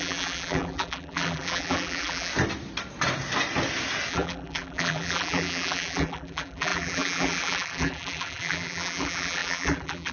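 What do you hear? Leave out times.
CNC pipe hole-punching press stamping holes into steel pipe.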